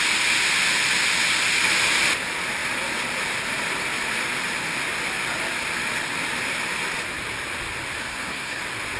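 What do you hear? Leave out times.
Waterfall in a cave streamway plunging into a pool: a steady rush of falling water.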